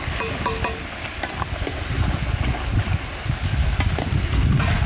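Olives frying in a wide steel pan, stirred with a long metal spatula: a steady sizzling hiss with scattered scrapes and clicks of metal on the pan. A low rumble builds underneath from about two seconds in.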